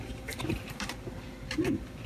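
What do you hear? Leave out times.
Light, irregular clicks and taps of small tools and items being handled on a tabletop.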